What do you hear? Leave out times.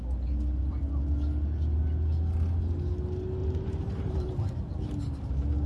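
Inside a moving coach: the low, steady rumble of engine and road, with the engine note slowly rising and falling a few times as the coach changes speed.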